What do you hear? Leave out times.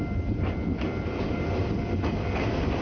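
Orange Ichibata Electric Railway train running through a level crossing.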